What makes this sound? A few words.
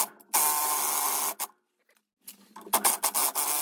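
impact wrench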